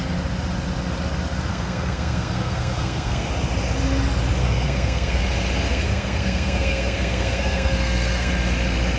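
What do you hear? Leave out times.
Heavy diesel construction machinery running steadily, its engine note swelling and easing with load.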